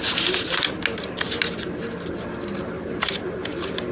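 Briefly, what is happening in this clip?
Hands pressing and rubbing on card stock over kraft paper: paper rustling and scuffing with scattered small taps and clicks.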